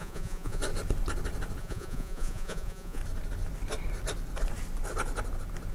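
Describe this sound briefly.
Broad fountain-pen nib of a Waterman Carene scratching across notebook paper in quick, irregular strokes of cursive handwriting.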